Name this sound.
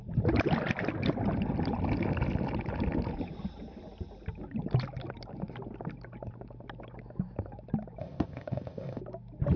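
scuba bubbles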